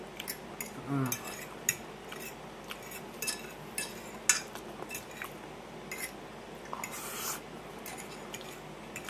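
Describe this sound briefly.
Metal fork clinking and scraping against a china plate in scattered small clicks as food is picked up and eaten.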